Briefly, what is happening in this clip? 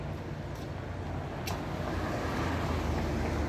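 Street traffic rumbling, with a minivan driving past close by.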